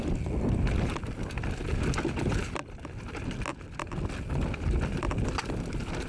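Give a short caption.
Mountain bike descending a dirt trail at speed: wind noise on the microphone over the rumble of tyres on dirt, with frequent knocks and rattles from the bike as it hits bumps.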